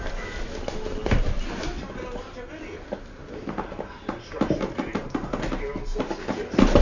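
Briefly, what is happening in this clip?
A cardboard shipping case being opened and unpacked.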